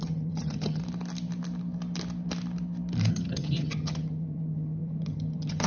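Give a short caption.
Thin clear plastic bag crinkling and crackling in irregular bursts as fingers handle it and work it open, over a steady low electrical hum.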